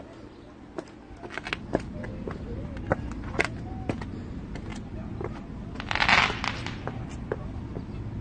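Scattered sharp pops and cracks from small fireworks, irregular and of varying loudness, with a short loud hiss about six seconds in.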